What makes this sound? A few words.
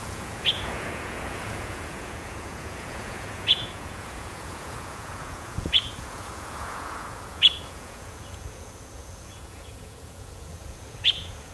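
bird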